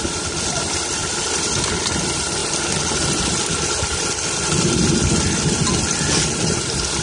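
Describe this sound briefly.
Wet tomato masala cooking over a wood fire in a large aluminium pot as raw chicken pieces are dropped in, a low steady bubbling noise with a few sharp clicks scattered through it.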